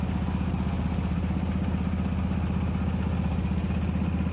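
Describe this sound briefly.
Mini combine harvester's engine running steadily under load as it cuts paddy rice, with the clatter of its cutting and threshing gear.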